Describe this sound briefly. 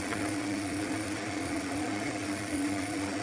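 Luxor WM 1042 front-loading washing machine in its softener rinse: the motor hums steadily while water sloshes and laundry tumbles in the turning drum.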